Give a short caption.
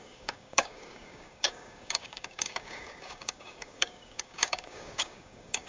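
Irregular metallic clicks and clinks of a crescent wrench on the antenna mount's clamp nuts, as they are loosened to free the antenna.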